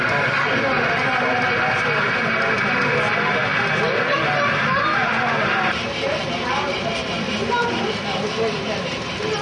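A model train running on the layout track, a steady whir of its motor and wheels that drops away about six seconds in, under the chatter of visitors and children.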